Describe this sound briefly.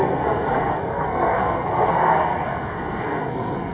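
Jet noise from a Boeing 747-400 freighter's four turbofan engines as it flies low past on final approach with its landing gear down.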